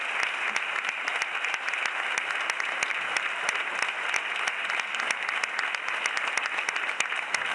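An audience applauding, dense steady clapping that goes on without a break.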